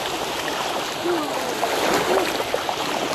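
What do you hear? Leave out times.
Small waves breaking and washing over a shallow sandy shore.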